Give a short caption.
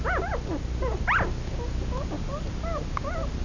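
Several 11-day-old Sheltie puppies squeaking: many short, high, arching squeaks one after another, faint.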